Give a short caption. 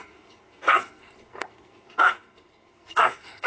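Small Yorkshire terrier barking: about seven sharp, high yaps at uneven intervals, with a few softer ones in between.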